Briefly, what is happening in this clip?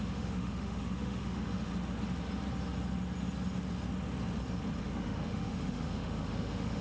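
Tractor engines running steadily under load as a Grimme GZ 1700 potato harvester works, pulled by a Case IH Puma CVX 130 with a Claas Ares tractor alongside.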